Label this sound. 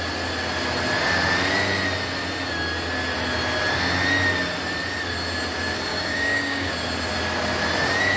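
vacuum cleaner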